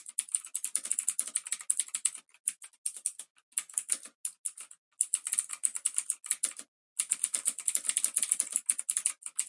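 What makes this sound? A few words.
clicking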